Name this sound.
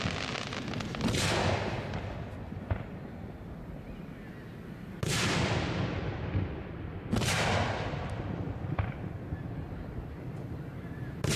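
fireworks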